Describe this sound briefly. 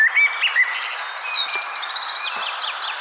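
A steady, high cricket trill with birds chirping over it in short rising and falling calls.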